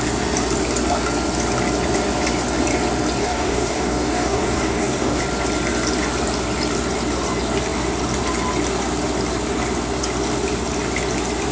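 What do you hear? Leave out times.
Steady trickling water from an aquarium's filtration.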